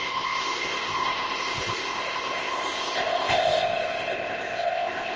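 Keihan 13000 series electric train pulling away along the platform, its motor whine fading while a lower whine slowly rises in pitch as it gathers speed; a single sharp clack about three seconds in.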